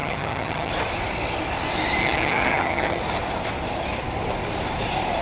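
Electric 1/8-scale RC buggies running on the off-road track: a steady noisy wash with a faint motor whine that rises and falls about two seconds in.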